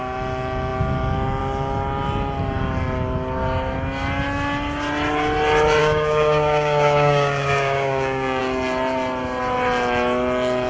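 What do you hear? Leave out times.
Radio-controlled model airplane's engine and propeller droning steadily in flight.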